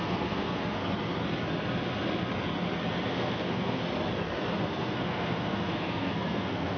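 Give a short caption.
Sievert propane torch with a 2943 nozzle burning steadily, a loud, even rushing noise with no breaks, as it heats a copper boiler; crosswinds are audibly disturbing the flame.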